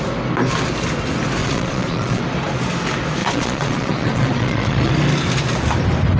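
Hands crushing and crumbling dry red sand brick, a soft crunching and sifting of grit and powder, with one sharp crack about half a second in and two smaller cracks midway. A steady low hum runs underneath.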